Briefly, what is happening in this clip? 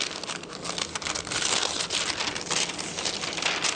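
Greaseproof paper crinkling and rustling in irregular little crackles as it is rolled and twisted by hand into a cone for a piping bag.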